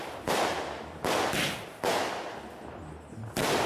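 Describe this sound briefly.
Consumer aerial fireworks, a multi-shot repeater cake, firing a long rapid string of shots.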